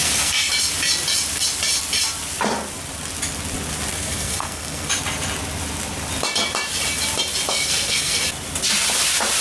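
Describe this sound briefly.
Vegetables sizzling and frying in a wok over a gas flame, with a metal ladle scraping and clanking against the wok as they are stir-fried and tossed.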